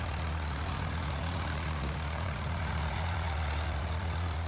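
Swaraj 855 FE tractor's three-cylinder diesel engine running steadily at an even speed, with a deep unchanging hum.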